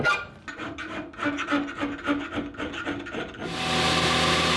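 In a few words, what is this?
file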